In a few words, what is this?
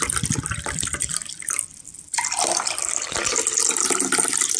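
water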